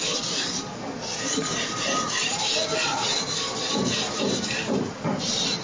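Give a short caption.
Steel knife blade rasping over a wet Carborundum sharpening stone in quick, light back-and-forth strokes, with a few brief pauses. This is the edge being polished in the final refinement stage.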